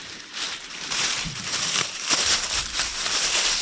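Thin clear plastic bag crinkling and rustling as it is handled and opened, louder from about a second in.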